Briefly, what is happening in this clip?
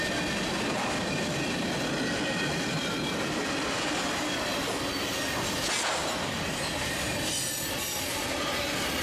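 Freight train of tank cars and covered hoppers rolling past: steady rumble and clacking of steel wheels on the rails.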